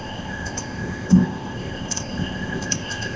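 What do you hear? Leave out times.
Computer mouse clicking: a series of short, sharp clicks, many in quick press-and-release pairs.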